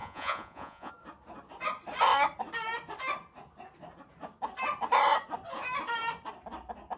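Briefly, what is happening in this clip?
Domestic hens clucking again and again in short clustered calls.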